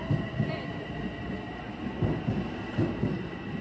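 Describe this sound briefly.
Metro-North M7A electric multiple-unit train pulling out and gathering speed past the platform. A high electric whine holds steady while a lower tone climbs slowly.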